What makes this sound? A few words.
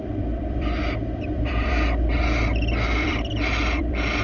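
barn owl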